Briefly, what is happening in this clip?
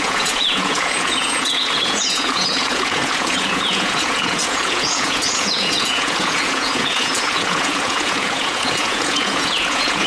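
Miniature toy hand pump being worked, with a run of irregular mechanical clicks and knocks.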